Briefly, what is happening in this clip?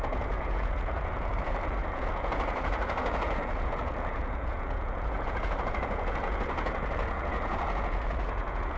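A train passing close by, a steady heavy rumble with rushing noise and rapid wheel clatter.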